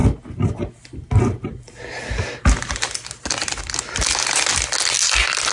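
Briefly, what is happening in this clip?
A few short knocks and rustles of cards being handled.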